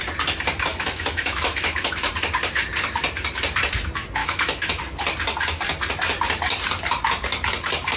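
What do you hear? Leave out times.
Eggs being whipped by hand in a bowl: the utensil clicks against the bowl in a rapid, steady rhythm.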